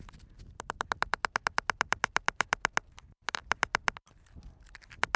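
Hand ratchet wrench clicking rapidly and evenly, about ten clicks a second, in runs that break off twice and end with a few last clicks.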